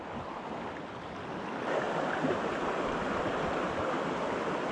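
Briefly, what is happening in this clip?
Shallow rocky creek running over stones.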